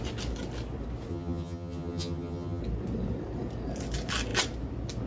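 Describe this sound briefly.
Plastic packaging of sliced cheese being opened and handled.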